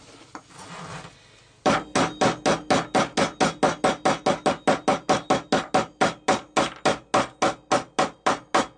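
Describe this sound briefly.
A steel hammer rapidly tapping a T-nut into the hub hole of a wooden gear.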